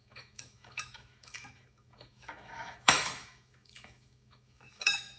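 Close-up eating sounds: soft chewing and mouth clicks, then a sharp clatter of utensils set down on the dishes about three seconds in, and a ringing clink, as of a drinking glass, near the end.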